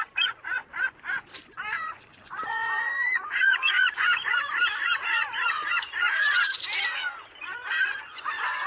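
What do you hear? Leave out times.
Many short, repeated animal calls overlapping, like a flock of birds calling.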